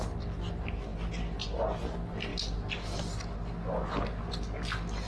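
Close-miked eating sounds: several people chewing mouthfuls of grilled chicken, rice and lettuce, with scattered short wet clicks and smacks at an irregular pace.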